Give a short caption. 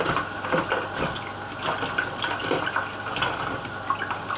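Kitchen tap running into a stainless steel sink while a plastic bucket and its lid are scrubbed with a cloth, with frequent small knocks and rubbing of plastic.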